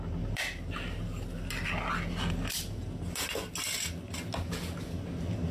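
Metal pull-tab lid of a can being pried and peeled open by hand: a sharp click a little under half a second in as the seal gives, then scraping and a few metallic clicks as the lid comes away. A steady low hum runs underneath.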